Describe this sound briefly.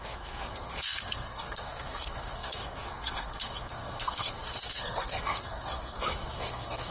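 Boxer dog pawing and dipping its head into water in a stone trough, making sharp splashes.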